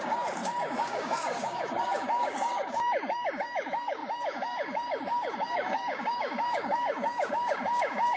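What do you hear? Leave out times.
Emergency vehicle siren in a fast yelp.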